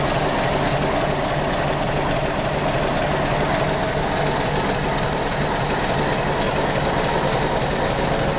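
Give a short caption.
A YDM-4 metre-gauge diesel locomotive idling, its ALCO 251 diesel engine running with a steady low throb.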